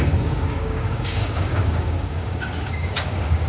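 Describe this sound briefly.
Small electric drum concrete mixer turning with a steady low rumble while it mixes concrete.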